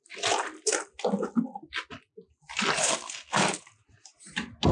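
Rustling and handling noises in irregular bursts, with a few knocks; the loudest is a dull thump near the end.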